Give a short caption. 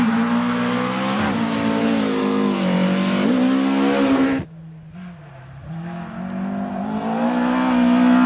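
Rally cars driven flat out on a gravel stage, one after another, including a Subaru Impreza and a Volvo saloon: each engine revs hard and climbs in pitch as the car accelerates past, with loose gravel hissing under the tyres. The passes are joined by several abrupt cuts.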